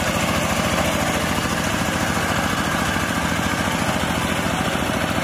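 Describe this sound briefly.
Single-cylinder diesel engine of a two-wheel walking tractor running steadily under load as it drags a harrow through flooded paddy mud.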